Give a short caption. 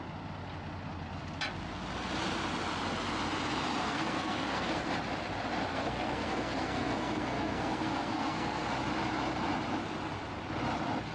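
Truck engines running as a 5-ton wrecker slowly tows a U-Haul box truck on a rope along the gravel road edge, with highway traffic swelling past several times.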